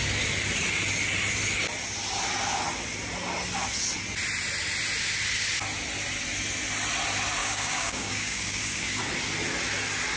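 Self-serve car wash high-pressure wand spraying water onto a car's body and glass: a steady hiss over a low hum. The sound changes abruptly a few times.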